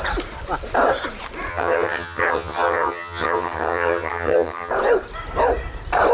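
A dog barking over and over, about two barks a second, each bark rising and falling in pitch.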